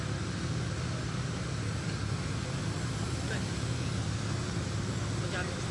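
A steady low rumble of idling vehicles with crowd voices over it, the ambient sound of a motorcade arrival among a large crowd.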